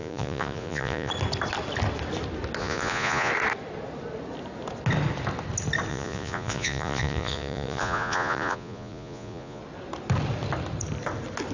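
Table tennis doubles rallies: the ball clicking off paddles and table in quick runs of sharp ticks, with two louder knocks about five and ten seconds in. Short voice-like bursts, typical of players shouting between shots, come near the start and again about eight seconds in.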